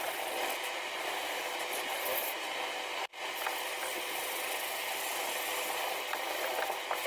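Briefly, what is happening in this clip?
Sandpaper rubbed by hand over the bare willow blade of a cricket bat, making a steady scratchy hiss.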